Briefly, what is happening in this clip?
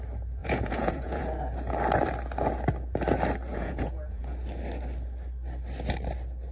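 Fiberglass batt insulation rustling and crackling in irregular bursts as a hand pushes through it and brushes the pipe.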